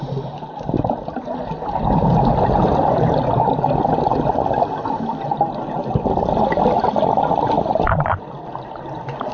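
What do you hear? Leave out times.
Scuba diver breathing underwater through a regulator: long bubbling exhales alternate with thinner hissing inhales, about two full breaths.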